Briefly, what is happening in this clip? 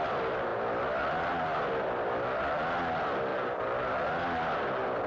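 Motorcycle engine running hard inside a steel-mesh globe of death.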